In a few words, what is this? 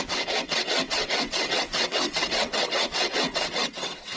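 hand saw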